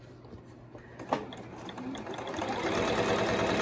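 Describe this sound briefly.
Domestic electric sewing machine stitching a seam.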